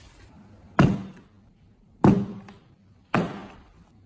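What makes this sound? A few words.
knock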